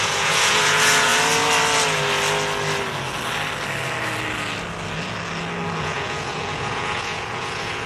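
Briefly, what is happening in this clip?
Mud-racing truck engines revving hard at high throttle, their pitch repeatedly climbing and dropping as they power through the mud track.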